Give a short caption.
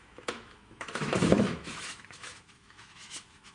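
Polystyrene foam packaging being handled: rubbing and scraping, with scattered light clicks and knocks.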